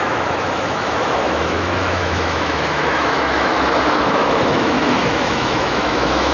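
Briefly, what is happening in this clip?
Three-cylinder Peppercorn A1 Pacific steam locomotive Tornado running at speed with its train of coaches, heard across open fields as a steady rushing noise mixed with wind on the microphone.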